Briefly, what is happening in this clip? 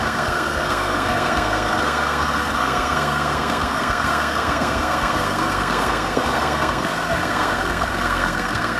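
Small wood lathe running steadily at constant speed, spinning an acrylic duck call insert while it is polished with a paper towel and scratch remover.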